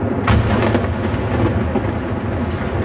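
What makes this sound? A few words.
fireworks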